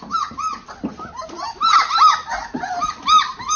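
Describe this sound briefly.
A litter of Great Dane puppies whining and yelping.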